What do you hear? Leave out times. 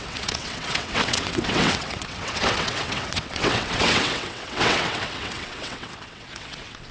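A lightweight tarp crinkling and rustling as it is shaken out, in a series of swishing flaps.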